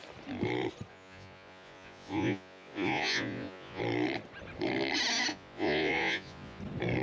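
Idaho pasture pigs calling: a run of about eight short, loud grunting calls a second or so apart.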